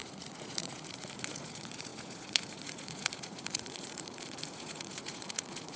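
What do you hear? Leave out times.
A dry Christmas tree's branches and needles burning in an open fire: a steady hiss of flame with frequent sharp crackles and pops.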